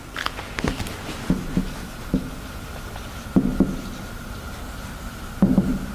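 Marker pen writing on a whiteboard: short scratchy strokes and taps coming in several clusters as letters are written, over a faint steady high hum.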